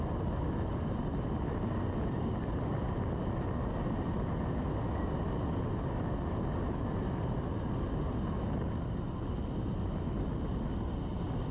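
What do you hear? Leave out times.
Steady rush of airflow on the microphone of a rigid-wing hang glider in gliding flight at about 30–34 mph.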